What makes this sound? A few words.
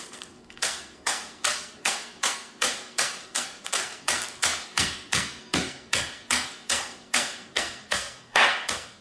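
rolling pin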